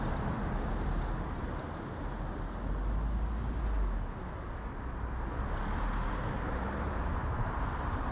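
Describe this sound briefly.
Road traffic passing close by on a busy street: a steady hiss and rumble of tyres and engines that swells a few times as vehicles go past.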